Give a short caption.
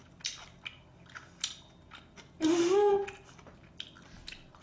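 Close-miked chewing and mouth sounds of a person eating sushi: many soft wet smacks and clicks.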